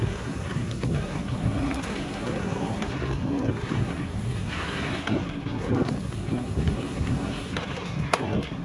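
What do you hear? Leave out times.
Wind rushing over a mountain bike's action-camera microphone, with tyres rolling over a gravel trail and the bike rattling and knocking over bumps throughout.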